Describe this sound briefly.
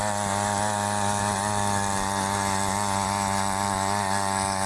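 Small petrol engine of a mini weeder (rotary tiller) running steadily at high speed as its tines churn through dry soil. The engine pitch wavers slightly under the changing load.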